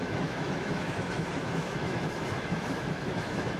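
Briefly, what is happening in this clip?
A long string of empty railway tank cars rolling steadily past, steel wheels running on the rails, with a faint steady high tone over the noise.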